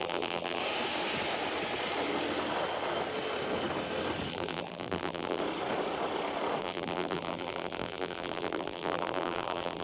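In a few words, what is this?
motorcycle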